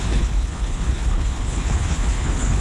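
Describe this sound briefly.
Steady low rumble and hiss of a vehicle driving a rough gravel road, heard from inside the cab, with some wind noise mixed in.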